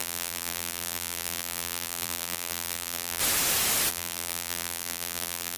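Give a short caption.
Steady white noise: an even, unchanging hiss, strongest in the high frequencies.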